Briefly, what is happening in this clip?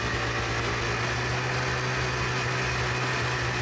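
Ski-Doo snowmobile engine running steadily under way, under a dense steady hiss.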